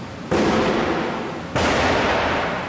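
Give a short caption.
A car's airbags and other pyrotechnic restraint charges firing one after another, deliberately set off so that the charges are neutralised before dismantling.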